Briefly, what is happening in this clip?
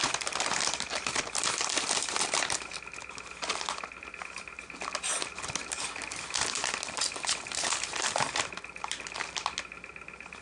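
Thin plastic snack wrappers crinkling as they are handled close to the microphone, in bouts.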